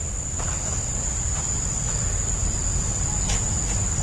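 Steady high-pitched insect chorus droning without a break, with a low rumble underneath and a couple of faint ticks.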